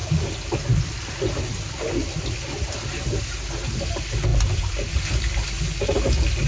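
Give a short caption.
Sea water sloshing and slapping against the hull of a small boat, over a steady low rumble, with irregular knocks and splashes.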